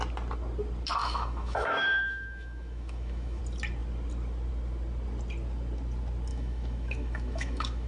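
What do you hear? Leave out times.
Oat milk carton handled.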